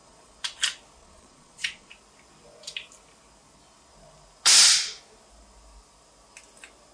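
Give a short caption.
Hard plastic parts of a model car clicking, knocking and snapping as they are handled and pressed apart and together.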